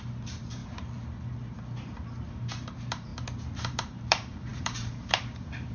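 Scattered plastic clicks and snaps as the bottom access plate of an HP Pavilion DV7 laptop is pried off by hand, the loudest snap a little past halfway.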